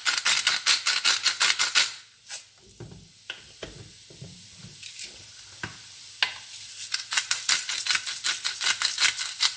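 Salt grinder twisted over a frying pan: a rapid run of ratcheting clicks for about two seconds; after a pause a pepper mill is twisted for about three seconds, another run of rapid clicks. A faint sizzle of onions frying in the pan fills the gap.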